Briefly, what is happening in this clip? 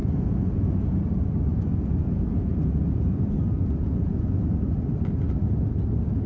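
Inside an airliner's cabin while it taxis: a steady low rumble of the jet engines and airframe.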